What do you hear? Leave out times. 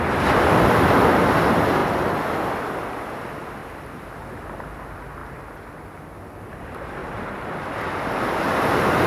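Small sea waves breaking and washing up a pebble beach, in four slow swells of surf with quieter wash between them.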